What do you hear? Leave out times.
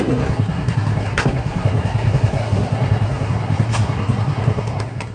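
A mortar mixer's engine runs steadily while its paddles churn wet mortar in the drum.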